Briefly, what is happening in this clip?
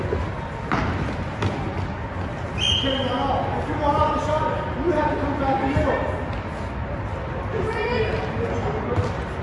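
A futsal ball being kicked and bouncing on a gymnasium floor, a series of sharp thuds.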